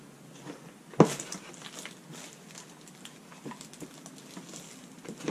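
Light clicks and taps from a plastic cordless-tool battery charger, its cord and battery being handled and plugged in, with one sharp click about a second in.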